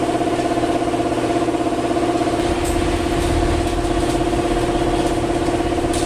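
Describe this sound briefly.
A steady mechanical hum of unchanging pitch runs throughout.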